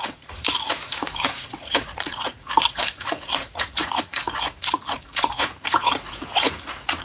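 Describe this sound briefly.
A person chewing grilled food.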